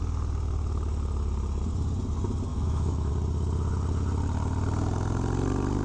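Harley-Davidson Dyna's V-twin engine running through a Bassani Road Rage 3 exhaust with the baffle wrap pulled out, pulling away from a stop and accelerating, its pitch rising over the last couple of seconds.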